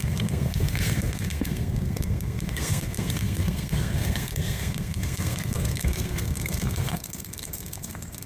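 Wood campfire crackling, with many sharp snaps over a low, steady rumble of the flames. Near the end it drops to a much quieter, sparser crackle.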